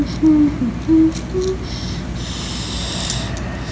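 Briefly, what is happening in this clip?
Small plastic kit parts being handled and fitted together by hand: a few sharp plastic clicks and stretches of scraping and rubbing.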